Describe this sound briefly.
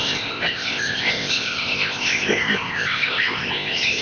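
Many caged white-rumped shamas (murai batu) singing at once: a dense, unbroken chorus of overlapping whistles, trills and chirps.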